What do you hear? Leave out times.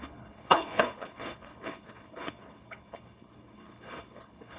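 A person biting into and chewing a large lump of soft, granular ice.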